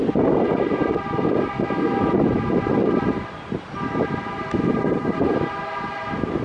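Wind buffeting the microphone, with a steady high whine of several pitched tones from about half a second in until near the end: the Rolls-Royce Trent XWB engines of an Airbus A350-900 on its landing roll-out.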